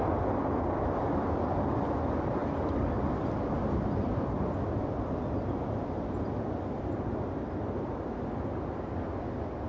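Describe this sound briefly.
A train running on rails with a steady rumble.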